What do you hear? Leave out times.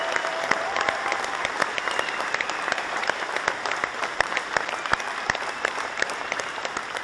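Audience applause.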